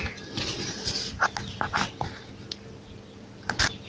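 Light handling clicks and taps from a short length of copper pipe being moved and set down on a desk over paper, a few quick taps about a third of the way in and a sharper knock near the end.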